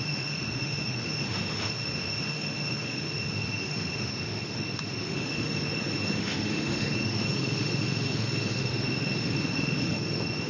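Steady outdoor background noise: a low rumble with a constant high-pitched whine over it, and a single sharp click about four and a half seconds in.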